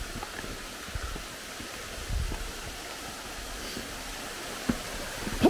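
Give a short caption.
Steady rush of water from a mountain stream.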